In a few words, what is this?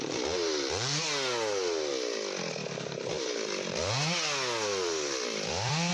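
chainsaw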